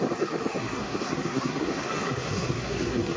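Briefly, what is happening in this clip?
Boeing 747-8F freighter's four GEnx-2B turbofan engines running as the jet rolls along the runway after landing: a steady, dense jet roar.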